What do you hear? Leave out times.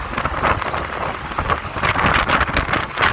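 Road traffic heard from inside a moving vehicle: steady road noise with frequent short clicks and knocks, and a large lorry passing close alongside.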